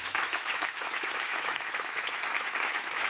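Audience applauding, many hands clapping at a steady level, starting right after a speaker finishes a sentence.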